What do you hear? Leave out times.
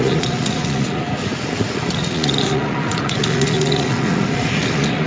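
Aerosol spray paint can hissing in long bursts, broken by short pauses between strokes.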